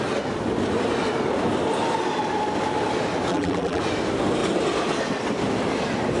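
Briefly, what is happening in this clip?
Double-stack container cars of a freight train rolling past close by: a loud, steady rumble of steel wheels on rail.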